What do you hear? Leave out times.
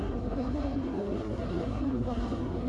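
Aquarium pump running: a steady low hum and rumble with no breaks.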